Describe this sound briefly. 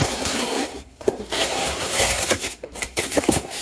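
Styrofoam packing squeaking and scraping against styrofoam and cardboard as it is pulled out of a packing box, in stretches broken by short pauses. It makes a nails-on-a-chalkboard grating sound.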